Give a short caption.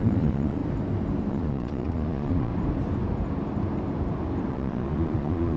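Steady low engine rumble of river and road traffic, with faint engine tones wavering through it.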